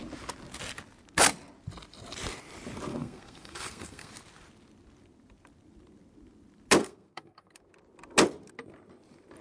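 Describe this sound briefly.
M1915 Howell automatic rifle, a gas-piston self-loading conversion of a .303 SMLE Lee-Enfield, firing a few single shots.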